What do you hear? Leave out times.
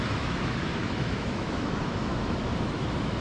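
Steady rushing of a waterfall, an even hiss with no breaks.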